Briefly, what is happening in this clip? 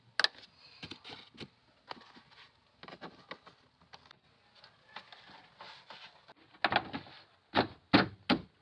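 Car interior plastic trim panels and floor carpet being handled and pressed back into place.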